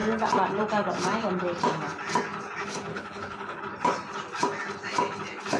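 A cleaver slicing a stalk into rings on a thick round wooden chopping board: steady knocks of the blade on the wood, roughly two a second.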